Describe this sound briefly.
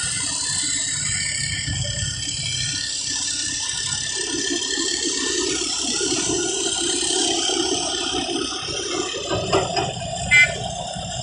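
Sumitomo SH350 hydraulic excavator working: its diesel engine and hydraulics running under load as the bucket digs and swings.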